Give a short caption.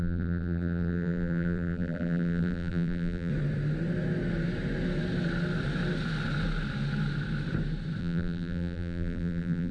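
Race car engine at full effort on an ice circuit, its revs rising and falling through the corners and straights.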